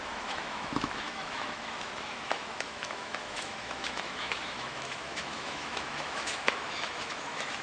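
Footsteps on a paved path: light, irregular taps over a steady hiss of outdoor background noise.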